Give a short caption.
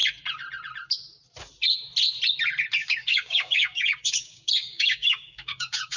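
Budgerigars chattering and warbling.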